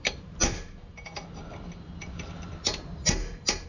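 Small hammer tapping lightly on a snapped head bolt in the Renault F4R engine's aluminium cylinder head, to free the stuck bolt. Sharp metallic taps: two near the start, the second the loudest, then four in quick succession near the end.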